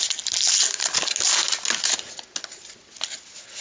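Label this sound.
card pack wrapper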